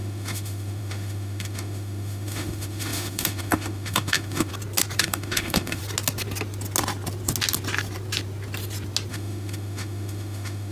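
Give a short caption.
Small laser-cut plywood puzzle pieces clicking and snapping as they are handled and pressed together by hand.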